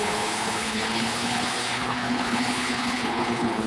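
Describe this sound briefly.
Honda Civic rally car's four-cylinder engine driven hard at high revs.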